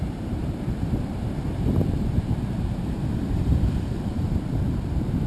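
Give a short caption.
Wind buffeting the camera microphone: a loud, uneven low rumble that rises and falls in gusts.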